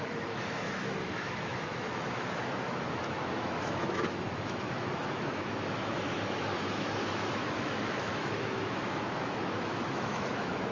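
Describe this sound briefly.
Steady rushing noise, like traffic, rain or static, starting abruptly after a brief silence and holding at an even level.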